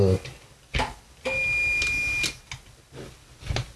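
A short voiced grunt trails off at the start, then a hand-held manual can opener clicks sharply a few times as it is worked on a dough can. About halfway through, a steady high-pitched tone lasts about a second.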